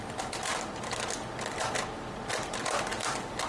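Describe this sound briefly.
MF8 Megaminx puzzle being turned fast by hand in a speedsolve: quick runs of plastic clicking and clacking as the faces turn, in irregular bursts with short pauses between them.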